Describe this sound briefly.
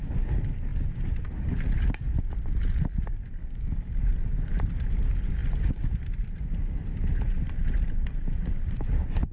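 Mountain bike descending a dirt downhill trail, heard from a bike- or helmet-mounted action camera: heavy wind buffeting on the microphone and the rumble of tyres on dirt, with frequent rattles and knocks from the bike over bumps.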